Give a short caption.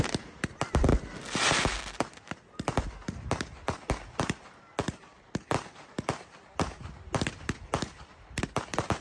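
Aerial fireworks exploding in quick, irregular succession: many sharp bangs and cracks overlapping one another. A few longer hissing spells stand out.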